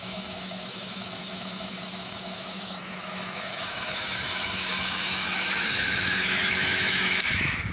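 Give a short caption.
Modified electric backpack sprayer pump running steadily, a hum under a loud high hiss, as it pumps into a sealed plastic water bottle through its spray lance to build pressure.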